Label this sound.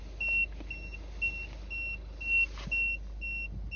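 car chime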